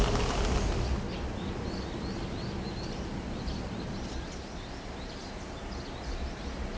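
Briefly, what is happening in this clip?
Outdoor ambience.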